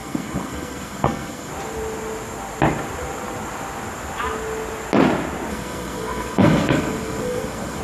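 Aerial firework shells bursting overhead: five booms one to two seconds apart, the two loudest a little past the middle. Each boom trails off in a short echo.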